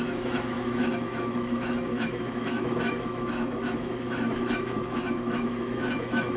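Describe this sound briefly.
Vertical metal-cutting bandsaw running with a steady hum and a regular clicking rhythm.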